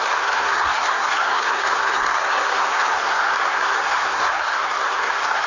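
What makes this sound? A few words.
audience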